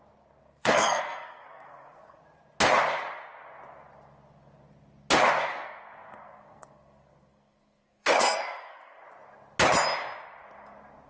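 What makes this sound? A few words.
pistol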